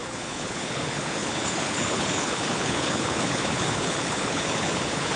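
Steady rushing of flowing water from a forest river, an even hiss with no breaks.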